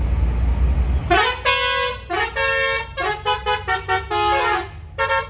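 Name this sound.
bus horn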